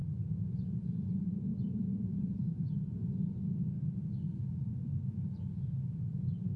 Waaw Centre for Art and Design, Saint Louis, Senegal - Contact Mics on Wire Fence
Stereo contact mics attached to wire fence on rooftop of Waaw Centre for Art and Design. Contact mics by Jez Riley French, recorded on Zoom H4 recorder.